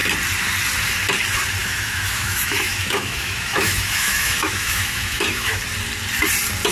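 Chicken pieces frying in oil with garlic and onion in a stainless steel pan, sizzling steadily while a metal spoon stirs them, clinking and scraping against the pan about once a second.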